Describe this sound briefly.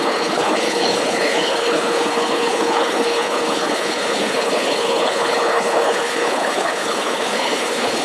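Hoover Power Scrub Deluxe FH50150 carpet washer running, pushed back and forth over carpet in cleaning strokes: a steady motor drone with a whine whose pitch wavers slightly.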